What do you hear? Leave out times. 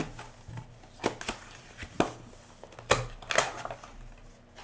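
Trading-card box, paper slip and a hard plastic card holder being handled on a table: scattered light clicks and taps.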